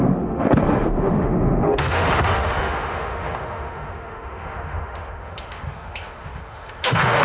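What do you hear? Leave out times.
Explosive cutting charges detonating on the legs of steel lattice radio towers.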